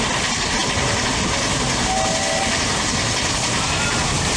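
Steady, loud hiss of escaping steam from a 2 ft gauge steam locomotive, with faint short whistle notes about two seconds in and again near four seconds.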